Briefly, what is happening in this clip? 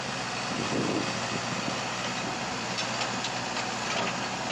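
JCB 214 backhoe loader's diesel engine running steadily under hydraulic load while the bucket pries a rotted tree stump out of the ground.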